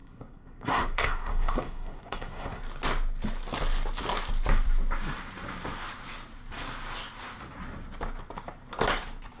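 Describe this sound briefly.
A hockey card mega box and its foil card packs being opened by hand: irregular crinkling and tearing of wrapper and cardboard, with a few sharp clicks.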